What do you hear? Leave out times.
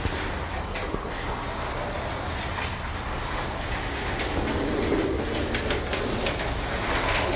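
SRC Yardley McLaren M23 slot car lapping a Carrera plastic track.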